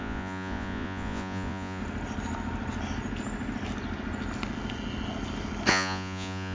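Steady low engine hum, as of a vehicle idling, with a brief sharp noise about five and a half seconds in.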